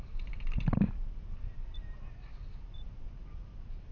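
A quick string of sharp clicks ending in a dull thump about a second in, then a few more clicks near the end.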